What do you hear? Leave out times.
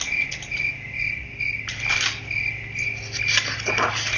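Paper rustling of a picture book's page being turned.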